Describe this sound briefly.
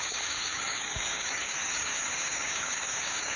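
Chicken legs deep-frying in a wide pan of hot oil: a steady sizzle, with a few faint clicks of metal tongs turning the pieces.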